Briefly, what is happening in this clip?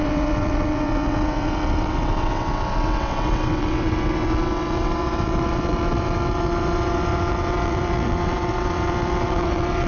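Kawasaki Z900's inline-four engine accelerating hard in first gear.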